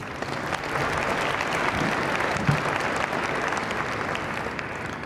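Audience applauding, a dense patter of many hands clapping that builds over the first second and fades near the end.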